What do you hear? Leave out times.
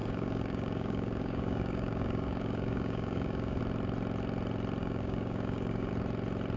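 Yamaha V-Star 650 (XVS650) air-cooled V-twin motorcycle engine running steadily.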